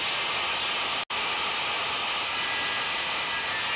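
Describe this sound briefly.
Portable jobsite table saw running and cutting through a hardwood cutting board, trimming off glued-on walnut runners. It is loud and steady.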